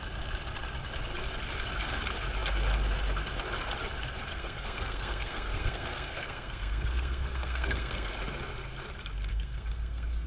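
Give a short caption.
Creek water splashing and rushing as a Jeep Wrangler's tyres plough through a shallow crossing, over a steady low rumble.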